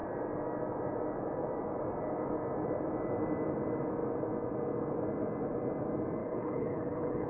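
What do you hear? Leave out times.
Boeing 747-400's four jet engines spooling up for takeoff.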